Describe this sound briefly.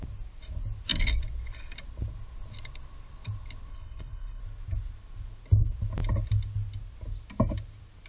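Irregular clicks, taps and knocks of hands and hand tools handling parts in a car's engine bay, over a low rumble.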